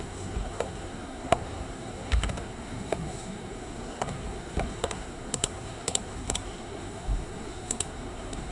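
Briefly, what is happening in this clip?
Irregular clicks and taps of a computer keyboard and mouse, one or two at a time with short pauses, over a faint steady hum.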